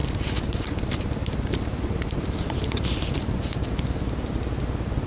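A trading card being handled and slid into a clear plastic sleeve: scattered light clicks and taps, a sharper tap about half a second in, and a brief sliding rustle of plastic about two and a half seconds in.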